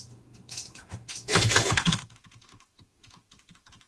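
Typing on a computer keyboard: scattered keystrokes, a quicker run of keys at about one and a half to two seconds in, then a few fainter taps.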